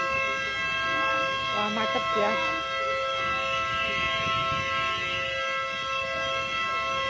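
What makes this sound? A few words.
car horn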